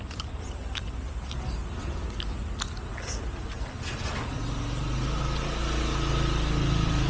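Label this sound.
engine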